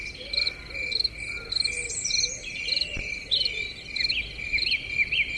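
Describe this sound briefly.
An insect, cricket-like, chirping in a steady, evenly repeating rhythm, with birds calling now and then over it.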